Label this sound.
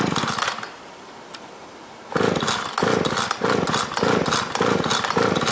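chainsaw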